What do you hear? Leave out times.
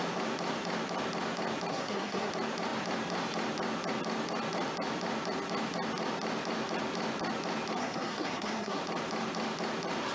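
Trumpf Trumatic 2020R 22-ton CNC turret punch punching sheet metal.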